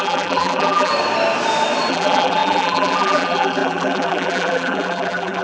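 E233 series electric commuter train running, heard from inside a motor car: a steady rumble of wheels and running gear, with short high tones coming and going above it.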